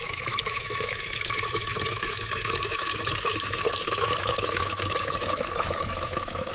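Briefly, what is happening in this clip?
Water pouring steadily into a vessel, with a faint tone that slowly rises in pitch as it fills.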